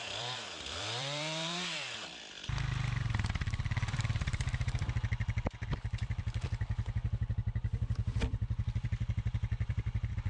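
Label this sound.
ATV engine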